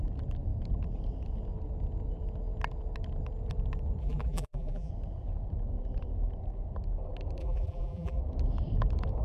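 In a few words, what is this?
diesel locomotive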